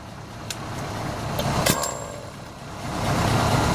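A sharp metallic clink about two seconds in, then a steady mechanical running noise comes up about three seconds in and holds.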